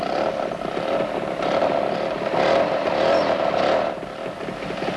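A motor vehicle's engine running steadily, its level dipping a little about three and a half seconds in.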